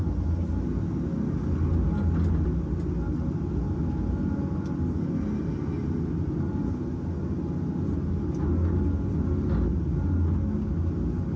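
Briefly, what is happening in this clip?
Cat 568 log loader's diesel engine running steadily while the grapple works, with a few light knocks as pulp logs are set onto the truck.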